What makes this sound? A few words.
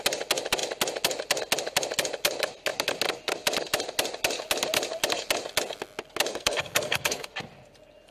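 gunfire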